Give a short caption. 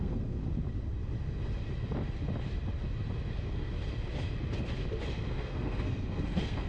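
Train running at speed.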